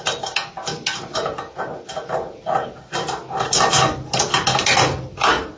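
Plastic lamp holder and its screws being handled and fitted against a ceiling junction box: a run of small irregular clicks and rattles, busiest about three and a half to five seconds in, fading near the end.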